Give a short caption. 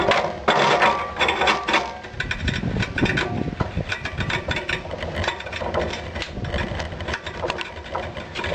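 Clattering and rattling of a pouring shank carrying a crucible of molten cast iron, heard through a camera fixed to the shank as it is carried.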